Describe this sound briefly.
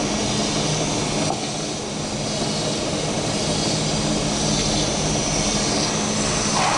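Automatic box-sealing labeling machine running with a steady mechanical hum.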